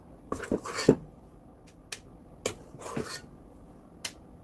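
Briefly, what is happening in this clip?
Metal spoons clinking and scraping against a metal mixing bowl and each other as thick cake batter is scooped out and spooned into cases.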